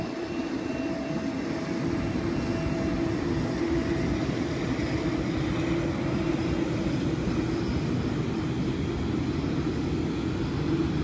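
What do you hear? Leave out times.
Japan Airlines Boeing 787's GEnx turbofan engines running at taxi power as the airliner turns close by: a steady jet whine and rumble with a faint high tone, growing slowly louder.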